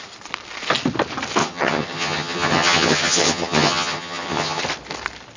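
Footsteps crunching on a gravel and wood-chip shore, with rustling close to the microphone and a sharp knock about one and a half seconds in.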